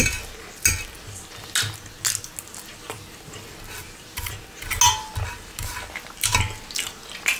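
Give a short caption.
A fork clinking and scraping against a serving dish as food is picked up: many short ringing clicks at irregular intervals, heard close up.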